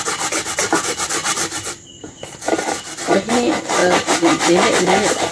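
Coconut flesh being grated by hand on a board grater: quick, even rasping strokes, breaking off for about half a second roughly one and a half seconds in.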